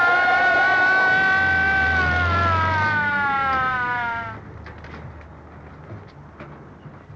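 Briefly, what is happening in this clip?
Police car siren wailing up and down in slow rises and falls, growing louder as it approaches, with car engine noise joining in at the loudest part.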